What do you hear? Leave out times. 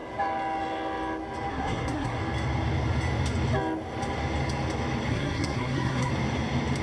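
Dubbed-in diesel freight locomotive sound: a steady low engine and rail rumble.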